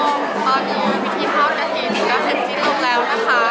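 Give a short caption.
People talking: continuous speech and chatter.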